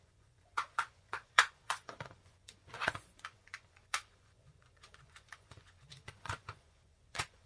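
Irregular light clicks and taps of a small screwdriver working the tiny case screws out of the plastic shell of Eachine EV100 FPV goggles, with the screws being set down on a cutting mat.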